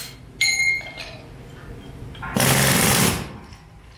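Jackhammer breaking up reinforced concrete: one burst of hammering, a little under a second long, about two and a half seconds in. A short high tone sounds about half a second in.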